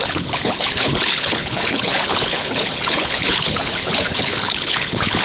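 Water splashing and lapping against a canoe's hull as it moves through light chop, heard close to the waterline: a steady rush broken by many small irregular splashes, with wind on the microphone.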